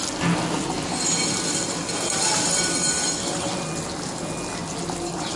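Pot of chicken soup boiling: a steady bubbling hiss, with a couple of light clicks.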